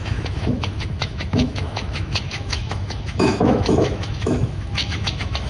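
Chow chow chewing and mouthing a plush fish toy: a run of quick, irregular clicks and crinkles of teeth working the fabric, with one brief louder sound about three seconds in.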